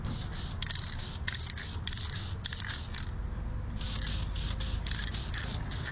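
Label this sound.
spray paint can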